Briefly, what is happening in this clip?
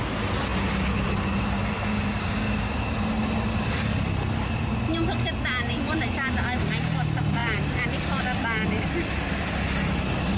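Road traffic: a steady low rumble of passing vehicles.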